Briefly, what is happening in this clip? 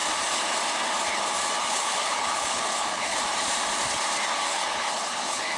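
Tractor engine and an Accord pneumatic seed drill running steadily while drilling: a continuous droning hum that fades slightly as the rig moves along.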